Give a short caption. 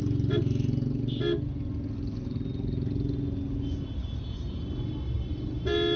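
Steady low rumble of a car driving through floodwater, heard from inside the cabin.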